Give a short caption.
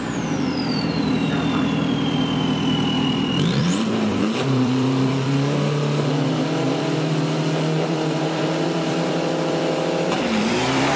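Isuzu D-Max turbo-diesel drag-race pickup engines running at steady high revs.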